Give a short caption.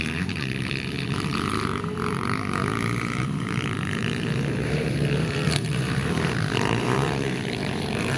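Dirt bike engines racing on a dirt track, their pitch rising and falling again and again as the riders work the throttle and gears.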